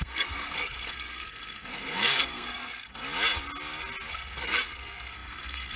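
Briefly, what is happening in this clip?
Dirt bike engine revving hard and dropping back again and again, each pull a rising sweep in pitch as the rider accelerates between turns on a trail.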